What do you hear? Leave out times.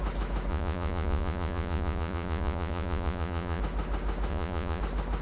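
Washing machine running mid-cycle.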